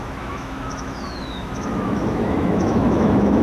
Montreal: Lachine Canal: Through the St. Catherine Lock - Lachine Canal: Through the St. Catherine Lock
This is a condensed piece that comes from a 25-minute recording of a ship passing through the St. Catherine lock of the St. Lawrence Seaway. These are the highlight sounds of the ship going from high to low water, recorded on May 15, 2003. The ships of the Seaway are larger than those in the former Lachine canal, but their movement through the lock is similar.